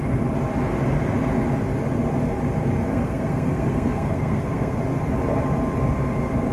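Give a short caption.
Cabin noise inside a Siemens Desiro Class 350 electric multiple unit running at steady speed: a continuous rumble of wheels on rail with steady humming tones over it, as heard from a passenger seat.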